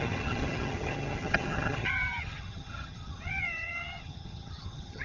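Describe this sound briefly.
Domestic cat meowing several times in short calls that rise and fall in pitch, the last one longer. Before the meows there is a steady low rumble with a few knocks.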